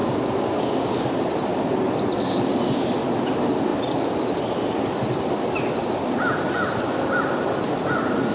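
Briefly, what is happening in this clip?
Outdoor meadow ambience.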